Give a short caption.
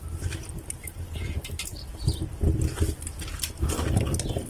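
Metal skewers being laid one after another across the brick rim of a charcoal grill, making irregular small clicks and taps of metal on brick and metal over a low rumble.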